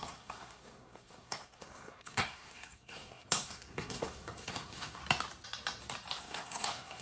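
Scattered light taps and clicks with faint rustling, from the MacBook Pro's box and its paper packaging being handled; the sharpest click comes about three and a half seconds in.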